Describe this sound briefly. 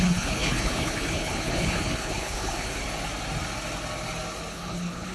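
Ambulance van's engine running as it pulls slowly away, a steady low hum that fades gradually.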